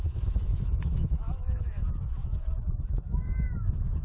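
Steady low rumble of wind on the microphone in an open field, with faint distant voices and calls about one and a half seconds in and again near the end.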